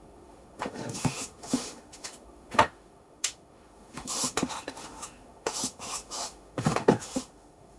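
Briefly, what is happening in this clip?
Metal spoons clinking and scraping against a metal mixing bowl and each other as thick cake batter is scooped out and spooned into cases.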